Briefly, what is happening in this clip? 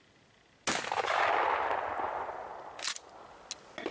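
A single shot from a 12 gauge Remington 870 pump shotgun firing a 3-inch turkey magnum shell.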